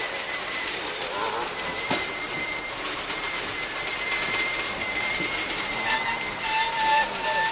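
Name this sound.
freight train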